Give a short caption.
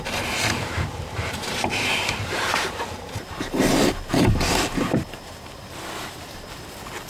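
Knife cutting a lemon and fresh ginger on a bamboo cutting board.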